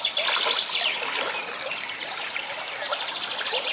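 Water trickling and flowing steadily, with fine rapid rippling on top.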